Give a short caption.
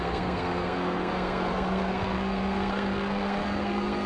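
Suzuki Ignis Sport's four-cylinder engine running hard under load on track, heard loud from inside the stripped-out cabin with road and wind noise. Its note holds steady and climbs slightly.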